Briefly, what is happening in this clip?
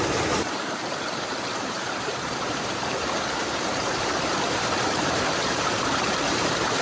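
A small forest stream splashing over rocks in a little cascade, a steady rush of water.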